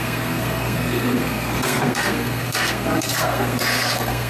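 Utensils and a steel bowl clinking against a wok of boiling broth as kalguksu noodles are tipped in and stirred: one click early, then a run of clinks and a short scrape in the second half, over a steady low hum.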